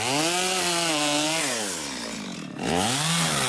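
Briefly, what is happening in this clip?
Stihl chainsaw cutting into a poplar trunk.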